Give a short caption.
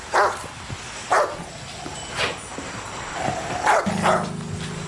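A dog barking repeatedly, about a dozen short barks at uneven intervals.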